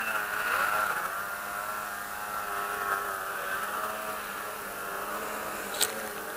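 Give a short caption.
Snowmobile engines, faint, revving with their pitch wavering up and down as the machines work across the slope.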